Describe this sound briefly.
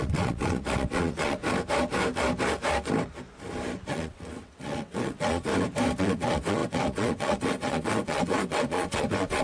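Handsaw cutting a shallow kerf across a rough-sawn timber beam in quick, even back-and-forth strokes.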